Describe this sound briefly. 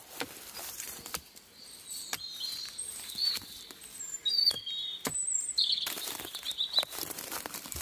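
Small birds chirping in short, high calls, with sharp, irregular knocks of a hatchet striking a thin dead branch as it is trimmed.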